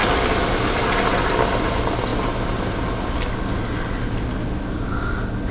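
Lukewarm water pouring from a measuring cup into a hot pot of cabbage and frying sausage, with the sizzling and bubbling dying away as the water cools the pot.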